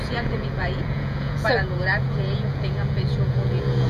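Voices in the background, with a short phrase about halfway through, over a steady low hum.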